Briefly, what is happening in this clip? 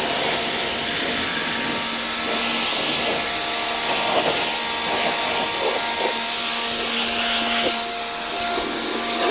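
INGCO 1400 W electric pressure washer running: its motor-pump hums under the steady hiss of the water jet spraying against a car wheel and the paving.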